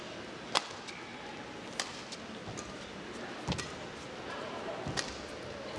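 Badminton rackets striking a feather shuttlecock back and forth in a rally: about five sharp hits, spaced a second or more apart, over a faint arena background.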